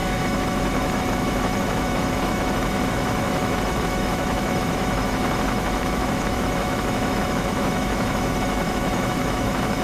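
Helicopter in flight heard from inside the cabin: a steady hum and rushing noise with several faint high whining tones, unchanging throughout.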